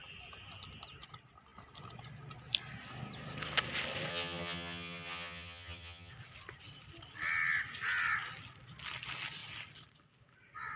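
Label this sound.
animal call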